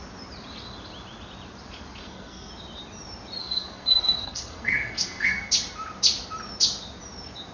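Thrush nightingale singing: faint, short high notes at first, then about halfway through a loud phrase of sharp clicking notes mixed with short lower notes.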